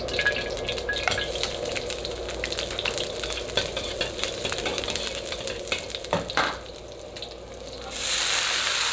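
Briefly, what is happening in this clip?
Bean sprouts stir-fried in hot oil in a carbon-steel wok: a steady sizzle, a brief lull after a knock.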